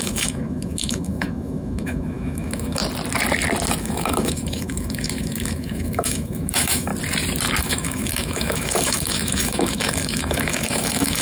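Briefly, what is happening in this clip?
Slime being stirred and folded with a plastic spoon in a clear plastic bowl, giving scattered sticky clicks and crackles.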